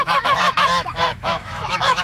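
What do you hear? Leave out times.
White domestic geese honking over and over in rapid runs of calls, with a few short breaks between runs.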